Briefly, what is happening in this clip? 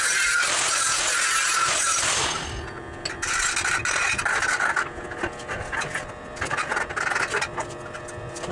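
Electric arc welding on steel tubing.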